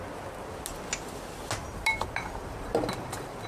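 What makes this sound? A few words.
cooking utensil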